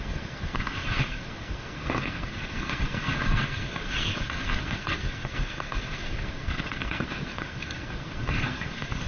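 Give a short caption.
Water washing and sloshing against shore rocks in swells, over a steady low rumble of wind on the microphone, with scattered light clicks.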